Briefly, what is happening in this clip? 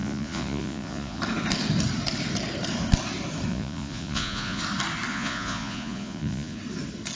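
Hall noise of people moving about: a low murmur of voices with scattered footsteps, knocks and thumps.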